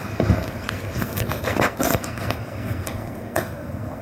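Plastic interlocking toy bricks clicking and knocking as pieces are handled and pressed together: about half a dozen short sharp clicks, the loudest a little under two seconds in.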